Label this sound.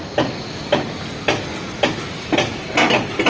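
knocking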